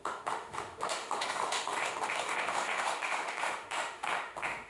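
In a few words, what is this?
applause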